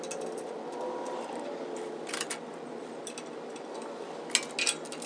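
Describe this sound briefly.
Small metallic clicks and clinks of a machine screw and washer being fitted and driven into a steel bracket with a hand screwdriver.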